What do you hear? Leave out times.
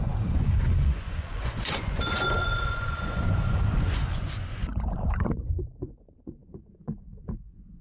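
River current and wind rushing over a camera held at the water's surface.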